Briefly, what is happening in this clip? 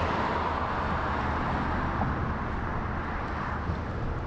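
Melbourne B2-class trams running past along the street, a steady hum of traction motors and steel wheels on the rails mixed with passing road traffic.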